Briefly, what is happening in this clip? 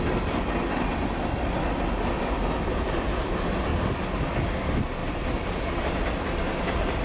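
Empty coal hopper cars of a Union Pacific freight train rolling past, their wheels clacking steadily over the rail joints amid a continuous rattle of the cars.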